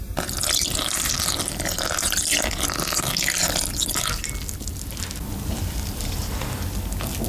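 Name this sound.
whisk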